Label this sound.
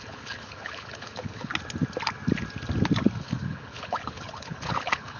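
water splashing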